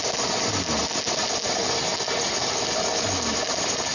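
Gas burner under a toy steam engine's boiler hissing steadily as it raises steam, with faint irregular ticking and twice a short falling tone.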